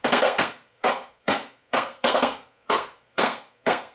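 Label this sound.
hand clapping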